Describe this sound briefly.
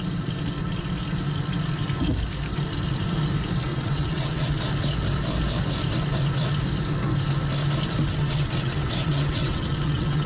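Kitchen faucet running into a stainless steel sink, water splashing over a fishing reel's brass spool as it is rinsed.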